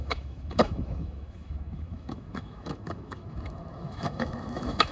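Skateboard wheels rolling over rough concrete with a low rumble, broken by sharp clacks of the board, the loudest a little under a second in and again near the end.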